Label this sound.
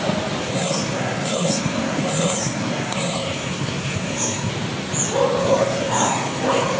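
bird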